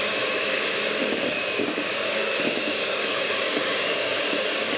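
Perfezza electric hand mixer running steadily with a high motor whine, its beaters whisking thick chocolate sponge batter in a stainless steel bowl to smooth out the lumps.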